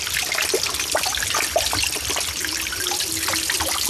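Spring water trickling and dripping off a wet rock face into a folded-leaf cup: a steady splashing with many small drips.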